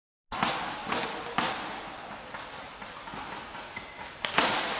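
Shuttlecock struck sharply by badminton rackets several times in a doubles rally, over the steady noise of an arena crowd. The sound cuts in abruptly about half a second in.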